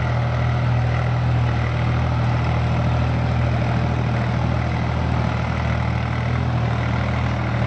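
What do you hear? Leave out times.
Swaraj 735 FE tractor's three-cylinder diesel engine running steadily under load while it pulls a tine cultivator through soil.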